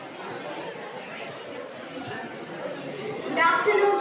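Murmur of many people chatting in a large hall. Near the end, one clear voice over the microphone begins.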